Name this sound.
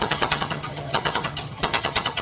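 spatula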